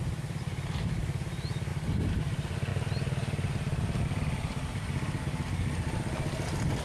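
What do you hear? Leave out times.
A vehicle engine running steadily, a low pulsing rumble, with a few short bird chirps over it.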